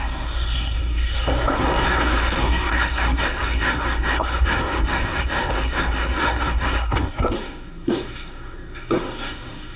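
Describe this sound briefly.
Plate-loaded compact leg press in use.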